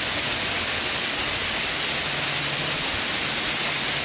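Heavy rain pouring down steadily in a thunderstorm: a dense, even hiss of the downpour on the ground, pavement and foliage.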